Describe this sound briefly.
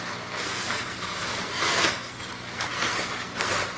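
Thin plastic rain poncho rustling and crinkling as it is pulled on over the head and spread out, in several swells.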